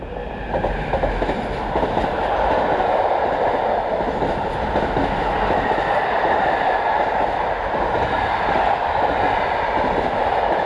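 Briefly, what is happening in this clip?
Freight train passing: a steady rumble of wheels on rail from a long train of container wagons, with some clickety-clack.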